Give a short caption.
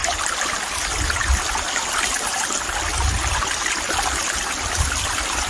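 Water rushing steadily through a sluice box and churning over its riffles.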